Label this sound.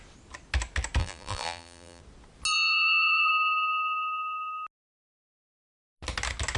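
typewriter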